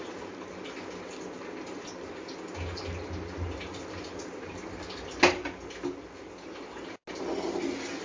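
Mysore pak batter of gram flour, sugar syrup and ghee frothing and sizzling in a hot aluminium pan as more ghee is poured in, then stirred with a steel ladle. There is a sharp clink about five and a half seconds in.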